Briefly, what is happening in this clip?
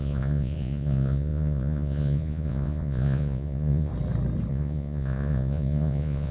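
Kitten purring steadily while being stroked on the head, a low rumble that grows louder and softer with each breath.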